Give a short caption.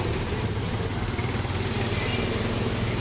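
Car engine running in slow, stop-and-go city traffic, heard from inside the car's cabin as a steady low hum, with motorcycles and other traffic close around.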